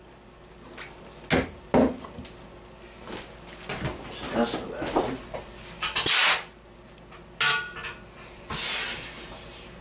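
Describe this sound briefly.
Bostitch pneumatic stapler firing staples into wooden beehive frame joints: a dozen or so sharp shots at irregular intervals, with softer knocks of the frame being handled between them. The air supply to the stapler is giving trouble.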